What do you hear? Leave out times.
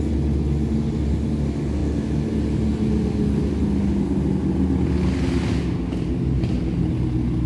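Many motorcycle engines passing at low speed in a slow procession, mixed with a few cars, making a steady blended engine sound.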